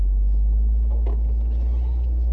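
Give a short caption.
Jeep Wrangler JK engine running at crawling speed with a steady low rumble.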